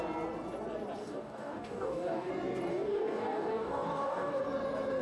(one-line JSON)
{"title": "Mariendom, Neviges, Germany - Organ at the end of the church service", "date": "2009-07-27 15:31:00", "description": "Organ at the end of the church service celebrating the end of a silesian \"Mother Anna Pilgrimage\"", "latitude": "51.31", "longitude": "7.09", "altitude": "162", "timezone": "Europe/Berlin"}